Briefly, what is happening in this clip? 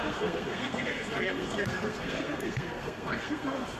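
A futsal ball being kicked and struck on an outdoor pitch: a few sharp knocks.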